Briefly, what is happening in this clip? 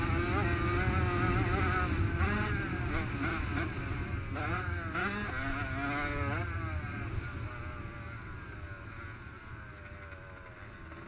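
Yamaha YZ85 two-stroke engine being ridden hard, revving up and down over and over as the rider works the throttle and gears.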